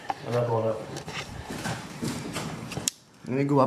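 Light knocks and clatter of someone moving on wooden ladder steps, with a brief stretch of a man's muttered voice near the start. The sound cuts out sharply for a moment near the end before the voice returns.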